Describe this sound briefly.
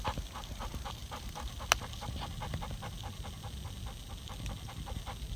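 Golden retriever panting quickly and evenly.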